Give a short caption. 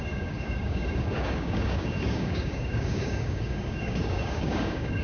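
Autorack freight cars rolling past, wheels clattering over the rail.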